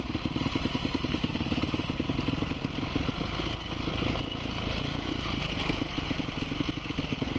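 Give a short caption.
Off-road motorcycle engine running steadily under way, heard from on the bike, its rapid firing pulses continuous.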